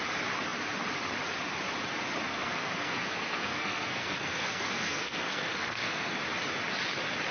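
Steady rushing hiss of flowing river water, with a few faint brief rustles of leaves about halfway through as plants are pulled from the bank.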